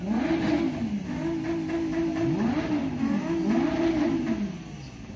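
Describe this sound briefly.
Mercedes-AMG GT's twin-turbo V8 revved hard over and over, about eight blips that rise and fall in pitch, some held briefly at the top, with a couple of short pauses between bursts.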